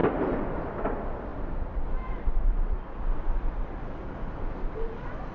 Tweede Atjehstraat, Indische Buurt, Amsterdam, Netherlands - Muiderpoort Station
Fireworks, a dog, and trains
December 2018